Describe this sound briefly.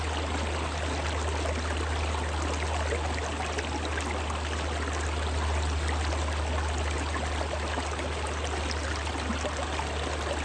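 A small, partly frozen woodland stream flowing steadily over stones between shelves of ice, a continuous rushing and babbling of meltwater.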